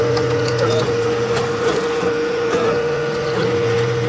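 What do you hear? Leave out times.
Ultimaker 3D printer running a print.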